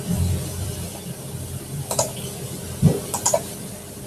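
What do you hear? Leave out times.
Sparse, irregular clicks and taps, with a couple of soft thumps, from a computer keyboard and mouse being used near the microphone, over a faint steady hum.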